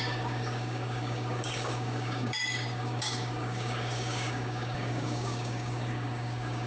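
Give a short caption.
A metal spoon and chopsticks clinking against ceramic bowls while food is served.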